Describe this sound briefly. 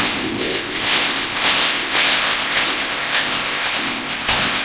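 Many sheets of newspaper being shaken and crumpled by a group of people at once: a dense, crackling rustle that swells and fades in repeated waves.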